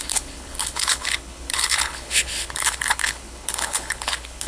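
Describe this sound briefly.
Long acrylic fingernails tapping and scratching across the tiny shells glued over a seashell-covered jewelry box: a dense, irregular run of light clicks and scrapes.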